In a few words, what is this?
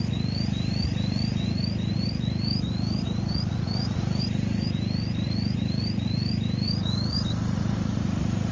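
gas detector alarm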